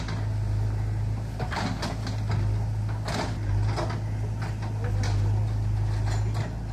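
JCB backhoe loader's diesel engine running steadily as its bucket knocks down a brick wall, bricks clattering and crashing down in scattered knocks throughout.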